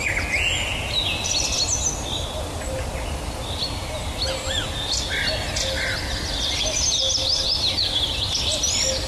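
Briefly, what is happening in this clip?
A mixed chorus of wild birds singing and calling.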